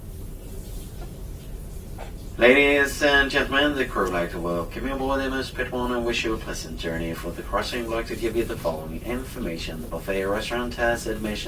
recorded on night ferry trelleborg - travemuende, august 10 to 11, 2008.